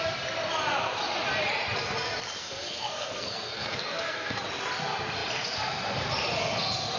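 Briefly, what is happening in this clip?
Basketball being dribbled on a hardwood gym floor during a game, mixed with the shouts and chatter of players and spectators in a large hall.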